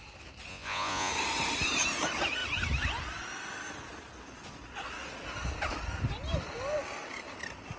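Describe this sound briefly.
Electric motors of radio-controlled monster trucks whining.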